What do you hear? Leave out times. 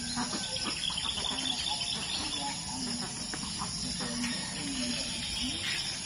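Steady, high-pitched chorus of insects.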